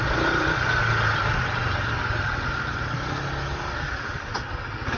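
Steady low engine rumble of motor traffic, with faint voices in the background.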